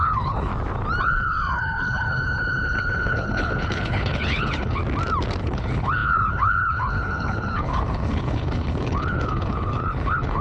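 Two women screaming on a rollercoaster: a long, high, held scream about a second in, another a few seconds later, and shorter rising and falling yelps after that, over the steady low rumble of the moving ride.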